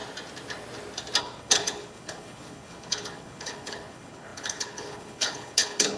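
Steel U-bolt exhaust clamp clinking and clicking as it is worked around a tin-can patch on the exhaust pipe and its nuts are turned by hand. The sharp clicks come in irregular clusters, quickening and growing louder near the end.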